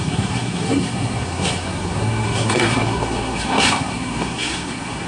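Raw chicken pieces being put into a pan of fried onions, with a few short clatters and knocks of metal, the sharpest near the end. Under it a steady low hum like an idling motor.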